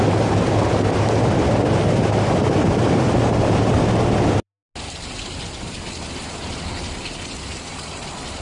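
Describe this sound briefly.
Muddy floodwater rushing in a wadi in spate, churning over stones with a steady, loud rush of water.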